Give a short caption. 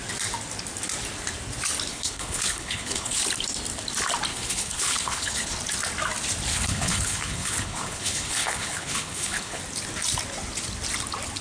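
Floodwater trickling and dripping around a flooded footpath, with scattered sharp splashes throughout.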